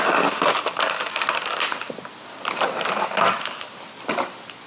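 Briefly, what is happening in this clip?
Clear plastic packaging of a toy figure crinkling and crackling as it is handled and pulled apart, with irregular clicks and a few sharper plastic snaps.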